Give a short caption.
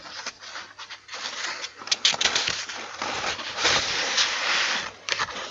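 A few computer keyboard keystrokes.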